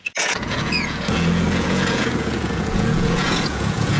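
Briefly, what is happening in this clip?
An old forklift's engine starting: a few clicks.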